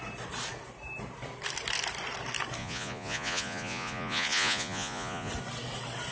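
Wire shopping cart rattling and clattering as it is pushed, with one sharp metallic clack about four and a half seconds in, over a steady low hum of store refrigeration.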